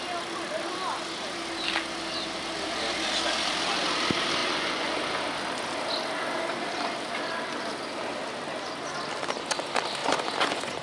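Ride along a paved promenade from a bicycle: a steady rolling noise with people's voices in the background. Near the end, a run of sharp clicks and rattles.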